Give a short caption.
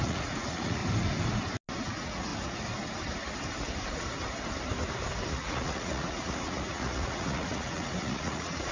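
Small waterfall pouring over a low rock ledge into a pool: a steady rushing and splashing of water with a deep low rumble.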